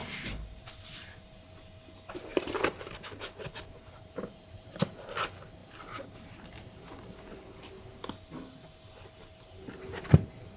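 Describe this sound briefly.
Handling noise of a motorcycle helmet shell and its foam liner: scattered light knocks, taps and rubbing.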